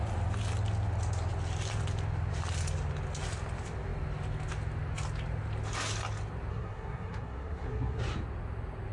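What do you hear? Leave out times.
Footsteps crunching through dry leaves and debris, with irregular crackles and snaps, over a steady low rumble.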